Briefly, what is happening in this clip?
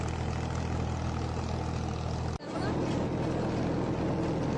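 Farmtrac 65 EPI tractor's diesel engine running steadily under load while it drives an 8-foot rotavator through the PTO. By the operator's ear the engine holds its speed well, dropping only about 100–200 rpm.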